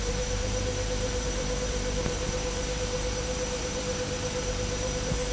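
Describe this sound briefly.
A steady electrical hum with a faint high whine above it, over even hiss, unchanging throughout: a bare signal tone with no recorded sound behind it.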